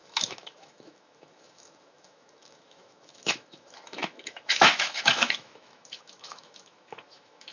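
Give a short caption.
Close-miked eating of crispy fried chicken: bites and chewing with scattered crunches of the crust.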